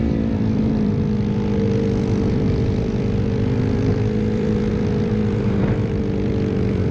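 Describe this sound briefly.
Yamaha WR450F snowbike's single-cylinder four-stroke engine running steadily.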